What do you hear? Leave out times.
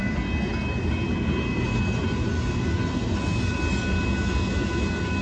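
Freight train of covered hopper cars rolling steadily past a grade crossing: a continuous rumble and rattle of wheels on rail. A steady high ringing runs over it, from the crossing signal's bell.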